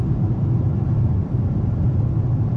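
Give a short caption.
Steady low rumble of cabin noise inside a Boeing 777-300ER cruising at altitude: engine and airflow noise.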